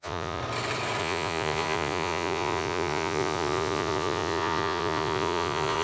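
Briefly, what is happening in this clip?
Metal-cutting band saw running with its blade cutting through sheet metal: a steady whirring hum with hiss and rasp.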